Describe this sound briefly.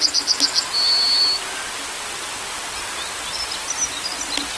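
A small bird sings a quick run of about nine high notes.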